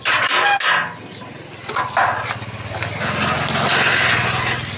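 A metal gate clanking and rattling as it is handled, followed by a small engine running steadily, growing louder to a peak about four seconds in and then easing off.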